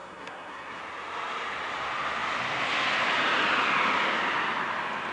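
Rushing noise of a passing vehicle, swelling to a peak about three and a half seconds in and then fading as it falls slightly in pitch.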